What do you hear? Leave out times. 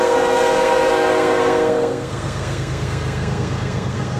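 CN GE ES44DC diesel-electric locomotive approaching and passing at speed.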